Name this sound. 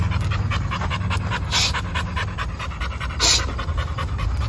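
dog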